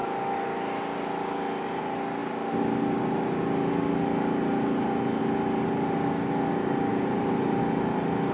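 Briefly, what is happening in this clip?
R46 subway train standing in the station, its equipment giving a steady mechanical hum with several held tones.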